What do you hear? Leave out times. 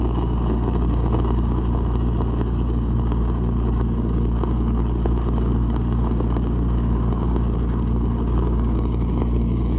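Lincoln SAE 300 engine-driven welder running steadily under welding load, with the crackle and hiss of a 5/32 E8010 stick electrode burning in the arc on a downhill pass around steel pipe.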